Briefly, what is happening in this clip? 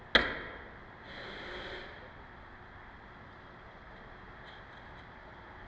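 Pan mechanism of a remote outdoor camera moving.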